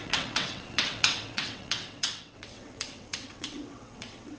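A run of sharp, irregular clicks or taps, about two to three a second.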